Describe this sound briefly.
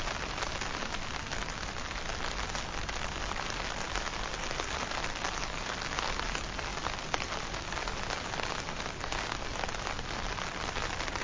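Steady rain falling, a dense patter of many small drops, with a steady low rumble underneath.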